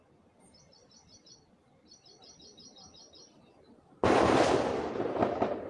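A single loud gunshot goes off about four seconds in, and its echo rolls away over a couple of seconds with a few fainter cracks in it. Before it, a small bird gives two quick runs of high chirps.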